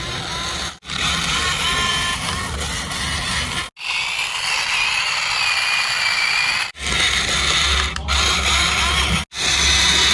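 Small electric motors and plastic gearboxes of remote-controlled toy vehicles whirring, with a whine that wavers up and down in pitch over a low hum. The sound cuts out abruptly for a moment four times.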